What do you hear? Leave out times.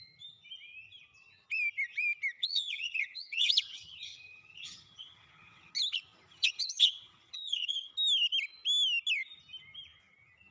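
Oriental magpie-robin singing.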